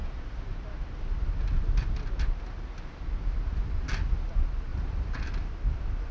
audresseles, strassenlaterne im wind
mittags, strassenlaterne im konstanten starkwind
fieldrecordings international:
social ambiences, topographic fieldrecordings